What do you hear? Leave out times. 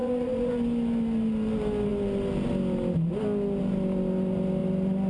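An Aussie Racing Car's engine, heard from inside the cabin, running under load.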